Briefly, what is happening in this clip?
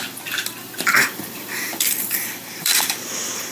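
Toy mini hockey stick knocking against a small ball and other toys: a series of sharp clacks.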